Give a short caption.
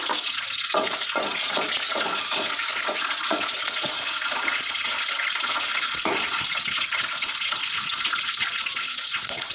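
Green chillies frying in hot oil in an aluminium pot: a steady sizzle with small crackles and pops. A metal spoon stirring in the pot adds a few sharp ticks.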